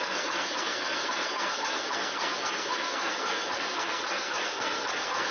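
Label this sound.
power hammer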